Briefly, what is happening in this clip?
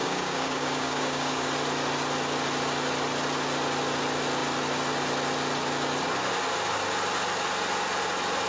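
Heavy-duty hair dryer blowing at 1500 watts, powered by a Honda EU2200i inverter generator.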